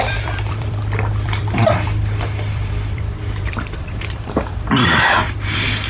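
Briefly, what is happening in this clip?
A man drinking from and handling a plastic water bottle over a steady low room hum: scattered small gulps, rustles and clicks.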